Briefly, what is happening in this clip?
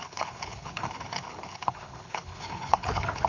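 Wind buffeting the microphone of a camera hung from a tethered balloon, with many irregular clicks and knocks from the swaying camera rig.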